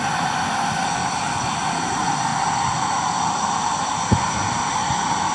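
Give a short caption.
Pressurised hydrotest water being released from a pipeline as a high spray: a steady rushing hiss.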